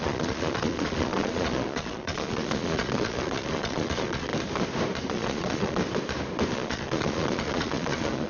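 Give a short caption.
A 100-shot firework cake with 30 mm tubes firing in a Z-shaped fan.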